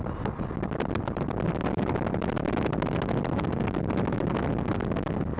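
Moving vehicle's engine and road noise, a steady rumble with many small knocks and rattles, as on a rough road, and wind on the microphone.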